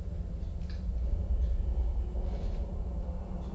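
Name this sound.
knock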